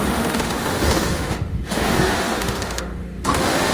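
DeWalt cordless drill driving a tin-cutter attachment, chattering as it cuts through corrugated sheet-metal roofing. It briefly stops twice, about one and a half seconds in and again around three seconds, then starts cutting again.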